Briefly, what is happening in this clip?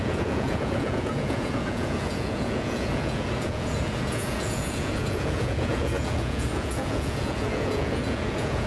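Wheels of a long double-stack intermodal freight train rolling past at speed on steel rail: a loud, steady rush with clicking as the wheels cross rail joints.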